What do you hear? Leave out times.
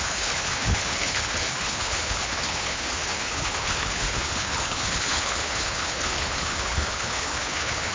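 Water from a tiered stone fountain splashing steadily into its basin, a continuous hiss.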